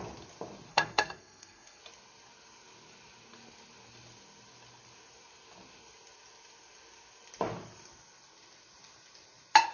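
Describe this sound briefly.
Chicken strips sizzling quietly in a pot over a low flame while julienned carrot is dropped in by hand.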